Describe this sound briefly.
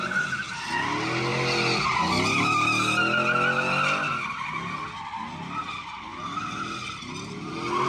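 Pickup truck doing donuts: its engine revs up and down over and over while the rear tires squeal continuously against the pavement.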